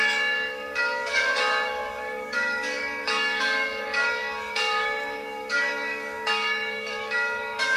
Via porta vecchia 1 - Le campane della chiesa Orasso
Edirol R-09HR